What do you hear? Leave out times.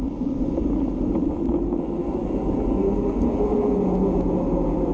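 Wind rushing over the microphone of a camera on a moving bicycle, with the hum of its tyres rolling on asphalt; the hum's pitch rises and falls slowly.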